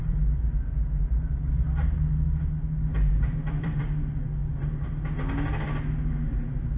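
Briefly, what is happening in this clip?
Jeep Wrangler engine idling steadily while stopped, heard from inside the cab.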